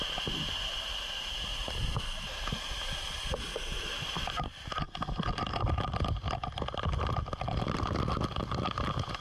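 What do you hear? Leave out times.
Waterfall water rushing and splashing.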